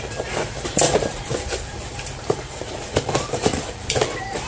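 Cardboard box and paper packaging being handled around a plastic mini rice cooker: faint rustling and small knocks, with one sharper knock about a second in.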